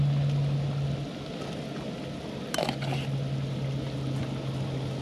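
Hot butter and oil sizzling in a pot on a camp stove as flour is poured in to start a roux. A low steady hum runs underneath and drops out for about a second and a half, and there is one sharp click near the middle.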